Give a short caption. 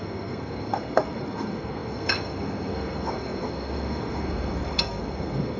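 Two 20 kg steel competition kettlebells knocking together while they are lifted through double clean-and-jerk reps.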